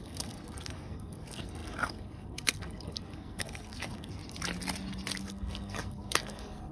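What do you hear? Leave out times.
Rubber wellington boots squelching and sloshing through thick, wet mud in irregular footsteps, each boot sinking in and pulling free.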